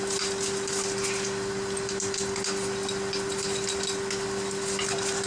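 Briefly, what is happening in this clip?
Small screwdriver and metal parts of a metal RC excavator arm clicking and tapping as it is screwed back together.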